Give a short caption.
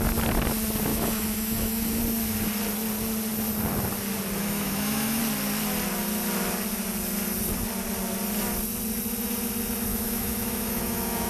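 Multirotor drone's propellers and electric motors running in flight, heard from the camera on the drone itself.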